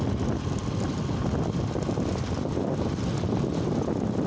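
Steady wind rumble on the microphone mixed with road and engine noise from a vehicle moving at speed along a highway.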